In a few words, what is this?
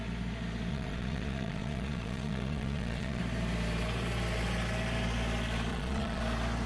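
tractor engine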